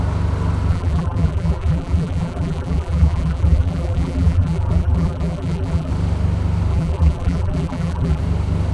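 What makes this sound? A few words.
bus engine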